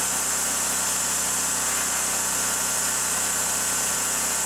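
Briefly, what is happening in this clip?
Band sawmill running and cutting through a log: a steady engine drone under the high hiss of the blade in the wood.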